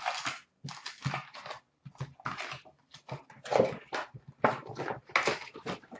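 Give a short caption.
Wrapping and foil packs of a 2015-16 Fleer Showcase hockey card box crinkling and tearing as the box is opened, its packs are pulled out and one is ripped open, in irregular bursts of crackle.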